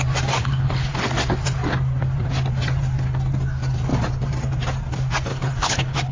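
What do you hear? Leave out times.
Thin sheets of peeled wood veneer tapping and clattering as they are handled and stood against a rack: a scatter of sharp wooden clicks and knocks.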